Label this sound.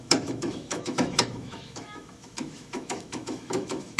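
screwdriver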